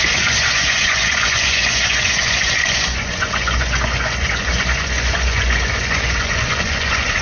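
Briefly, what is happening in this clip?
Battered stinky tofu deep-frying in a pan of hot oil: a steady sizzle with small crackles.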